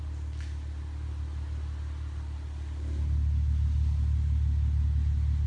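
Audi S4 B8's supercharged 3.0 V6 idling through an IPE Innotech exhaust with a steady, deep rumble. About three seconds in, the idle gets louder and deeper and holds there.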